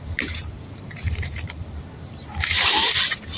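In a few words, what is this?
dry leaves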